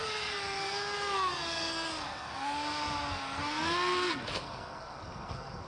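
Electric ducted-fan unit of an RC X-31 park jet whining as the throttle changes: the pitch sags about two seconds in, climbs again, then falls away sharply about four and a half seconds in, with a couple of sharp clicks as it cuts out.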